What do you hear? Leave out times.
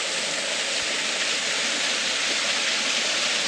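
Waterfall.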